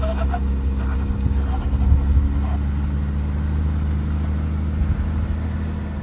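Jeep engine running with a steady low hum.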